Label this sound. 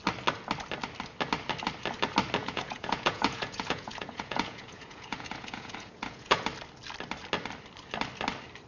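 stirring utensil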